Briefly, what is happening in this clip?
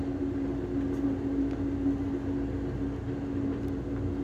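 Amtrak Coast Starlight passenger train running steadily along the track: a continuous low rumble of wheels on rail with a constant hum, and scattered light clicks and rattles.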